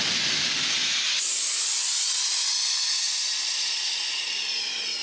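Compressed air hissing out of an opened bleed valve on the air compressor's outlet fitting, releasing the pressure left in the hose and sprinkler lines. The hiss weakens near the end as the pressure drops.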